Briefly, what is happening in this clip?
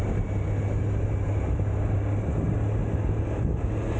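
Suzuki Burgman 650 maxi-scooter's parallel-twin engine running while riding, a steady low hum, with wind buffeting the microphone.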